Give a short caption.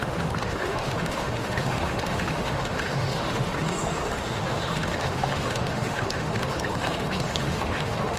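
Stream rushing over rocks, a steady, even rush of water, with now and then a brief, faint, high bird chirp.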